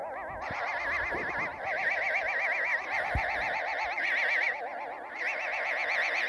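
Several layered, warbling tones, each wobbling rapidly and evenly in pitch, overlapping in a dense, continuous wash, with a short low thump about three and a half seconds in.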